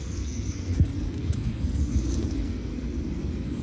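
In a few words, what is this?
bird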